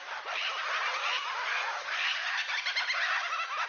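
A last short telephone busy-tone beep as the call cuts off, then a dense chorus of many overlapping short chirping animal calls filling the rest.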